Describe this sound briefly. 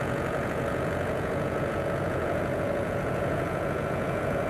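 A 640 tractor's diesel engine running steadily while driving a wheat thresher. The machinery makes an unbroken drone with a steady higher hum on top.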